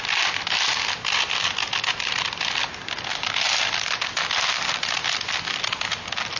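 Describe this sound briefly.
A V-Cube 7 (7x7x7 twisty puzzle) being turned by hand: its plastic layers click and clack in quick runs of turns.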